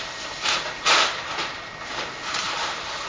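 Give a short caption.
Paper wrapping of a steamed silk-scarf bundle rustling and crinkling as it is unwrapped and handled, in several short bursts.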